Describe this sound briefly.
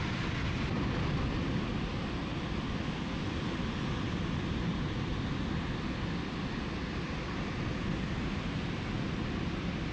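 Ocean surf breaking on a sandy beach: a steady wash of noise with no distinct events.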